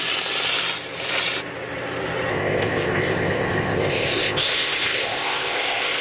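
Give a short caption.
A wood lathe switches on and runs with a steady motor hum.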